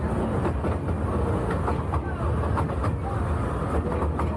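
Severn Lamb park train running, heard from on board: a steady low rumble of the train and its carriages, with irregular clicks of the wheels over the track.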